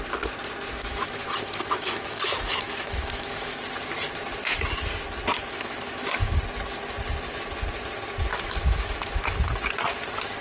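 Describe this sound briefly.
Paper wrapping slit with a knife and torn off a hard plastic carrying case: rustling and crackling paper, with scattered clicks and knocks from the case being handled.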